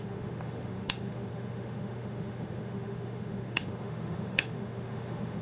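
Four short, sharp clicks from an empty aluminium soda can and a needle being handled as the needle bends the can's punched steam ports to an angle, over a steady low hum.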